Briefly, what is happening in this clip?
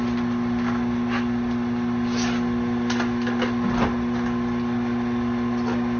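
Steady low electrical hum, with scattered light clicks and knocks from kitchen containers being handled.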